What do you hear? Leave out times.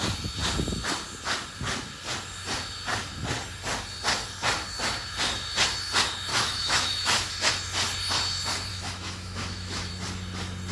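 Union Pacific Big Boy No. 4014, a 4-8-8-4 articulated steam locomotive, passing close by under steam with no diesel helper: a steady beat of exhaust chuffs over hissing steam, the beats coming faster as it picks up speed.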